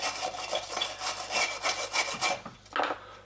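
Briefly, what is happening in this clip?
Rapid back-and-forth scrubbing of a hand-held abrasive pad over a soldered seam on thin brass sheet.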